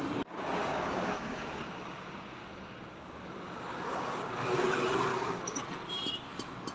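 Road traffic passing by, a steady rush that swells twice as vehicles go past, with a few light clicks near the end.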